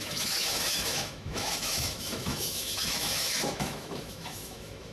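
Cardboard box packing being handled: rubbing and scraping of cardboard and a foam packing block as it is pulled out of the box, in several rough stretches with a few light knocks.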